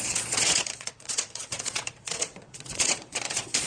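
Crisp, irregular rustling and crackling of handling noise, with a folded paper instruction sheet picked up near the end.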